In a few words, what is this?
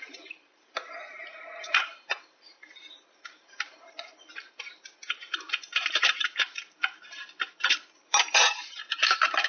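tweezers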